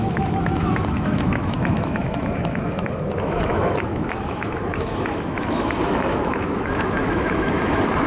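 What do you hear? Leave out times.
Jet noise from a formation of Aermacchi MB-339 trainers with single turbojet engines flying past.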